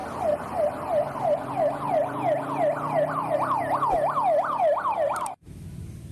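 Ambulance siren in a fast yelp, its wail sweeping up and down about two and a half times a second, cut off abruptly near the end.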